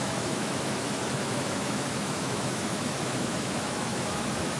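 Steady rushing of water churning and pouring into indoor spa pools from jets and cascades.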